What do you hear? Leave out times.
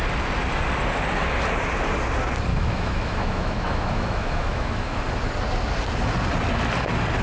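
City street traffic: cars and vans driving past at an intersection, a steady engine and tyre rumble.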